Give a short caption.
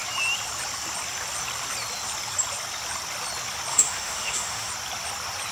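A creek running steadily over a small cascade, an even rush of water, with many short bird chirps and twitters scattered across it, the sharpest of them standing out above the water.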